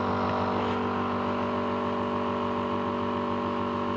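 Two small battery-powered DC toy motors running on a cardboard-box robot, spinning corks with popsicle sticks attached: a steady whirring drone of several tones. It makes lots of noise, but the robot does not move.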